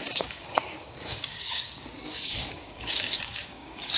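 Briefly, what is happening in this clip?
Rustling and crunching of someone moving through undergrowth: leaves and branches brushing against the camera and footsteps in dry leaf litter. It comes in irregular swells with a few sharp snaps.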